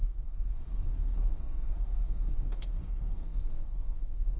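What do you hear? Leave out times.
Steady low rumble of a vehicle driving slowly along a rough, potholed road.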